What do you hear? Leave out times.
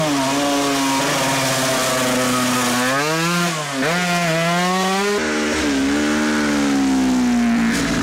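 Racing motorcycle engines at full throttle on a hill climb, one machine after another, the note climbing and dropping with each gearshift.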